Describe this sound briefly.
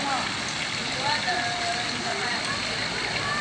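Public fountain's cone-shaped jet splashing steadily into its round stone basin, a continuous rush of falling water, with distant voices faintly behind it.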